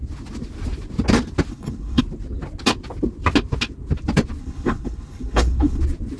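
Broom sweeping clipped dog hair across a hard floor: irregular short scrapes and sharp knocks of the broom head against the floor and furniture.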